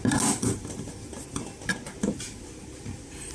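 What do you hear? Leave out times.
Scattered clicks, taps and knocks of hard plastic being handled: a screwdriver turning screws into a plastic camera wall-mount bracket, a cable pushed through the bracket, and a bullet security camera fitted onto it. About a dozen sharper knocks stand out, spread irregularly among fainter clicks.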